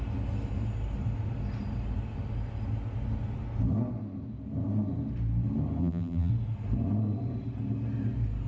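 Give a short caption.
Supercharged V8 of a Terminator Mustang SVT Cobra running at low speed as the car is driven slowly into a driveway: a steady low rumble with a few brief throttle blips.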